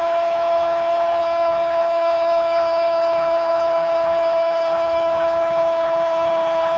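A sports commentator's long, held goal cry, "¡Goooool!", kept on one steady pitch throughout.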